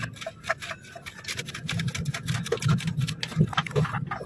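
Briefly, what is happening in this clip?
Hands working a coolant hose and its metal hose clamp in an engine bay: faint, irregular small clicks and ticks over a low hum.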